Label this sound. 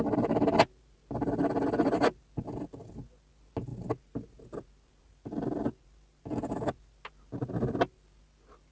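pencil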